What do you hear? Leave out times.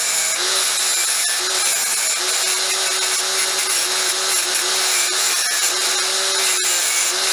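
Angle grinder with a cut-off wheel cutting slots into a small metal bracket clamped in a vise, a steady whine over harsh grinding that dips now and then as the wheel bites.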